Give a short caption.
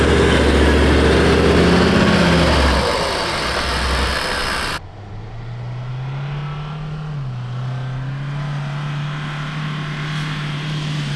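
A four-wheel-drive engine is running and revving as the vehicle eases down a sandy dune track on a rope line.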